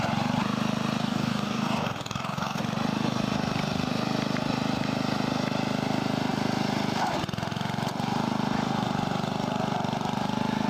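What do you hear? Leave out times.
Dynamark riding lawn tractor's engine running steadily as it is driven along.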